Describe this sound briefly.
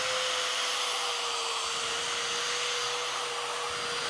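Electric angle grinder with a flap disc grinding a steel power hammer die, taking the sharp edges off it. The motor runs steadily.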